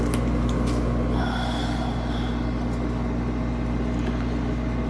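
Panini Prizm basketball cards being flipped through by hand, with faint slides and clicks of card on card. A steady low room hum is the main sound.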